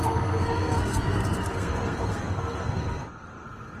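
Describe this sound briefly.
Trams passing close by on street track: a loud, steady low rumble of wheels and motors with scattered clicks.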